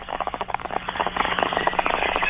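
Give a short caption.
A bong being hit.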